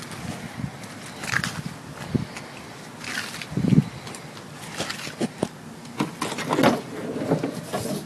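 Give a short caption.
Soft scattered steps and handling rustles on pavement.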